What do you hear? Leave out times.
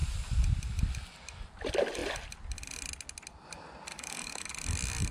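Wind buffeting the microphone in low gusts.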